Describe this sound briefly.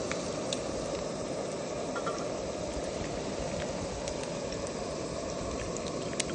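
Pot of dashi stock boiling with a steady bubbling hiss, and a few light clicks.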